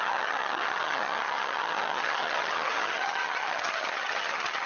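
Studio audience applauding and laughing at a fluffed take, a dense steady clatter of clapping.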